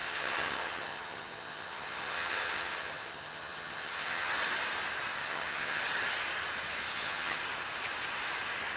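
M83 smoke grenade hissing as it burns and pours out white smoke, a steady rush that swells and fades every couple of seconds.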